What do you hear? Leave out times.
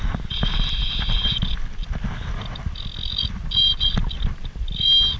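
Fly reel's click check whirring in stretches as the spool turns, stopping and starting several times while line is wound in on a hooked fish. Wind and handling noise rumble on the microphone underneath, with a few knocks.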